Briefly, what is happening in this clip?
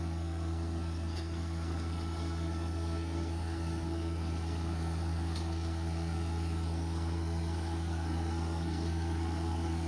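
Compact tractor engine running steadily under load, driving a Redlands Jumbo 1208N mini round baler through the PTO as it picks up and rolls hay. An even, unchanging drone.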